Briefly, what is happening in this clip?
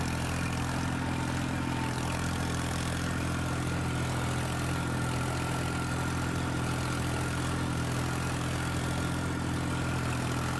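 Massey Ferguson 241 tractor's three-cylinder diesel engine running steadily while driving a rotavator through its PTO shaft. The engine holds an even pitch under the tilling load, with no drop in revs.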